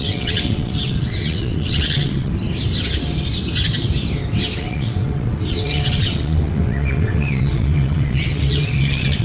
Places where students live are called "kots" in belgian patois. These are small apartment, on wide areas. Very quiet on the morning, very active on the evening, this is here an early morning, so quite, with birds everywhere.
Ottignies-Louvain-la-Neuve, Belgium, 18 March 2016, 07:20